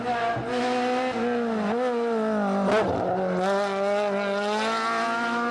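Renault Clio rally car's engine revving hard through a tight bend, its pitch dipping and climbing again several times, with a few short sharp cracks.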